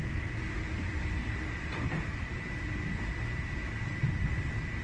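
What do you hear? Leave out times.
Sangi Railway 801-series electric train running, heard from inside the driver's cab: a steady rumble of wheels on rail with a faint constant whine.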